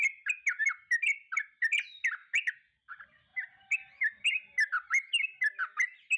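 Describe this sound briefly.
Yellow-vented bulbul singing a fast, unbroken run of chattering notes.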